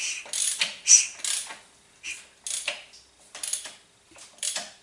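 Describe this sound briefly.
A hand ratchet clicking through stroke after stroke in quick runs with short pauses, winding the diesel engine over by hand at the crankshaft to check that the timing marks line up after the new timing belt is fitted.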